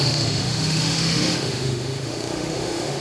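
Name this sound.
amplifier hum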